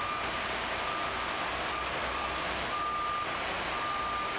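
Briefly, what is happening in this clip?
Mobile crane's diesel engine running steadily under load during a lift.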